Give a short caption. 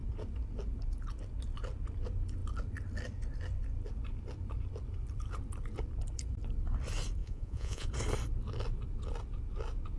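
Chewing and crunching of raw cabbage leaves eaten with rice noodles in fermented fish sauce, a steady run of crisp bites and wet mouth sounds.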